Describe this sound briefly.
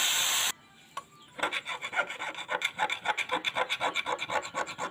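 Hand file rasping across a steel scissor blade in quick back-and-forth strokes, in three runs broken by short pauses.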